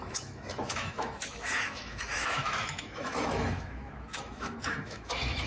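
Close-up chewing and mouth sounds of a person eating a mouthful of greens and meat, with many short wet clicks and smacks. One louder noisy burst comes about three and a half seconds in.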